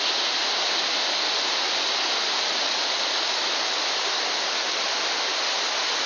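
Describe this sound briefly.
Ocean surf breaking and washing up a sandy beach.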